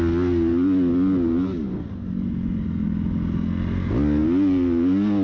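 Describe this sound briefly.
Dirt bike engine under way, revving up and down again and again as the throttle is worked, with a few short lulls where the revs drop off.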